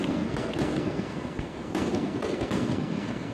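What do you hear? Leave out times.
A display of aerial firework shells bursting in rapid succession.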